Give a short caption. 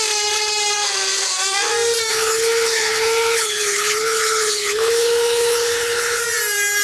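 Dremel rotary tool with a cutoff wheel spinning up to a steady high whine and cutting through a thin plastic shroud, its pitch dipping briefly now and then as the wheel bites into the cut.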